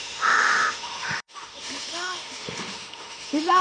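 A single short, harsh caw-like call about half a second in, then a faint outdoor background, with a voice speaking near the end.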